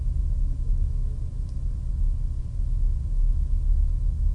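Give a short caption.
Steady low rumble with no speech.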